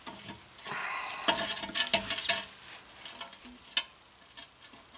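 Scattered metallic clicks and scrapes as a hand-turned brake caliper piston tool rotates and presses a rear caliper piston back into its bore, with one sharper click about four seconds in.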